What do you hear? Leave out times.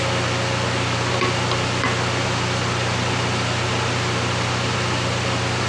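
Steady hiss and low hum of a running fan.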